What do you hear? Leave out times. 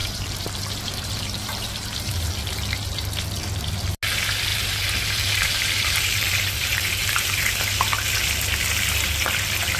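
Hot oil sizzling around a whole large fish frying on a big flat iron pan.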